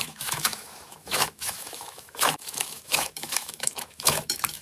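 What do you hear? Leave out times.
Hands squeezing and pressing slime, giving quick sticky clicks and pops.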